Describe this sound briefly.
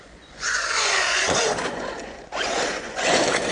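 Arrma Talion brushless electric RC truggy driven hard on a dirt track. Its motor whines up and down in repeated bursts.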